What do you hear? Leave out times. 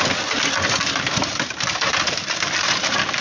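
Hard plastic wheels of a toy ride-on pickup truck crunching and rattling over gravelly dirt as the truck is towed by a rope, a continuous crackle of many small clicks.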